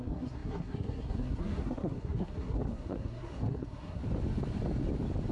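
Parking-lot passenger tram in motion, heard from on board: a steady low rumble with frequent small rattles and knocks.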